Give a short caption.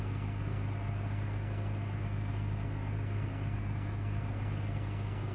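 Large diesel farm-machinery engine running at a steady speed: a deep, even drone with no rise or fall in pitch.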